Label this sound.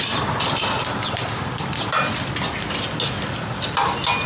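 rooster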